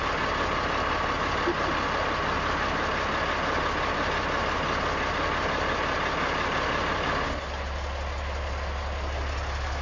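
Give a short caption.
Heavy truck engine idling steadily, heard from inside the cab.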